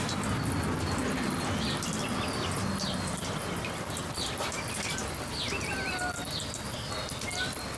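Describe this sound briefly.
A small jet of water spraying and splashing, with many quick drips and droplet ticks. A few faint high chirps come and go.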